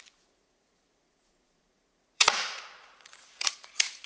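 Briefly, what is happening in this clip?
Three shots from a Cobra crossbow pistol fitted with a 10-bolt magazine.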